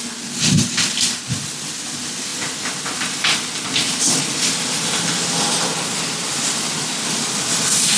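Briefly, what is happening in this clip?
Basting liquid hissing and sizzling on a hot gas grill as it is brushed over a rabbit.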